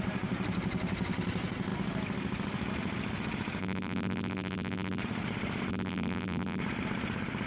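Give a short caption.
Small engines of vintage two-wheeled walking tractors running steadily with a fast, even chugging beat as they pull ploughs through the soil.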